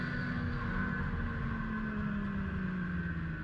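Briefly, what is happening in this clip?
Snowmobile engine running under throttle as the sled crosses the snow.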